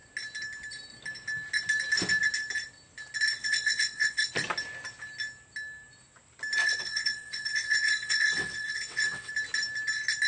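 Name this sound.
puppy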